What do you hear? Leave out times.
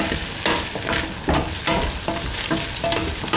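A spatula scraping and knocking against a steel pot while okra, winter melon, tomato and red chillies sauté in oil, over a steady sizzle.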